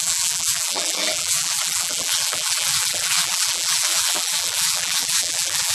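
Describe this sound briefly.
Thinly sliced onion and curry leaves frying in hot oil in a pan of tempering with mustard seeds, urad dal, chana dal, cumin and dried red chillies: a steady sizzling crackle.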